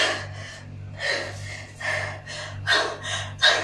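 A woman gasping in short breathy puffs, six or seven of them, as she strains to crush a watermelon between her thighs.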